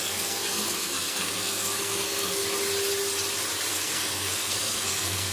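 Water pouring steadily from the square overhead rain head of an electric instant shower, a smooth even splashing.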